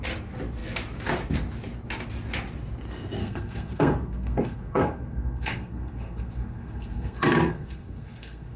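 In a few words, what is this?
power tool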